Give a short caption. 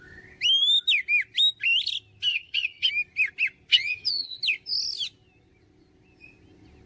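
Oriental magpie-robin singing. It starts with soft, quiet warbles.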